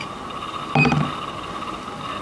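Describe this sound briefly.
Burlington pocket watch's metal case back being opened by hand: two light clicks.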